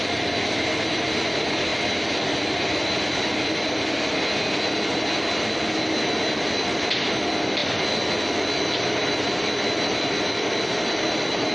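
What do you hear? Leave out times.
Machinery of a wire electroplating production line running: a loud, steady mechanical noise with thin high whines over it.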